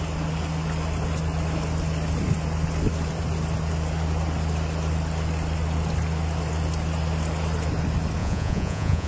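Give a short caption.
A steady low engine-like hum runs under wind and water noise on a small sailboat under way.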